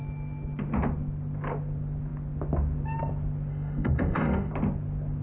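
A doorbell ringing stops about half a second in. Then come scattered knocks and thumps, a short high cry about halfway through, and a cluster of louder clattering knocks near the end, all over a steady low hum.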